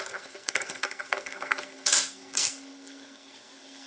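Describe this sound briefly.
Small steel wrench clicking and clinking against a nut on a grinding wheel's flange as the nut is turned, in quick little clicks.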